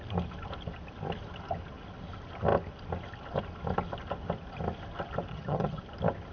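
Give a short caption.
A two-person racing canoe under way.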